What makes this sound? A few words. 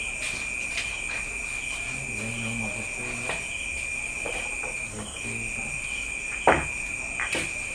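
pool balls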